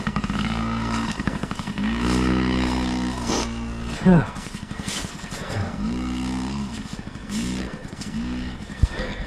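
Dirt bike engine running, steady at first, then its pitch rising and falling over and over with the throttle, about once a second.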